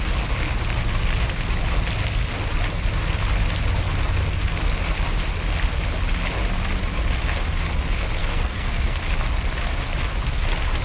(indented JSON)
{
  "date": "2011-05-25 11:18:00",
  "description": "Brussels, Jardin du Palais des Académies - The fountain.",
  "latitude": "50.84",
  "longitude": "4.37",
  "timezone": "Europe/Brussels"
}